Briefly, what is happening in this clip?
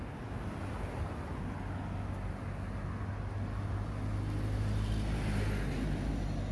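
Street traffic.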